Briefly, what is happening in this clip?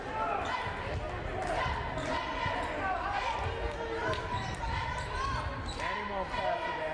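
Basketball game in a gymnasium: a ball dribbling on the hardwood court amid many spectators' voices echoing in the hall.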